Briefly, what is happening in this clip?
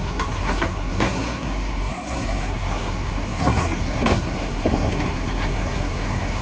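Iveco ACCO side-loader garbage truck running at the kerb while its hydraulic side arm lifts and empties wheelie bins, with a steady diesel drone.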